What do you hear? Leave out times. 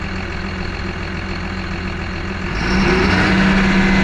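John Deere 7530 Premium tractor's six-cylinder turbo diesel heard at its exhaust stack, running steadily at moderate level.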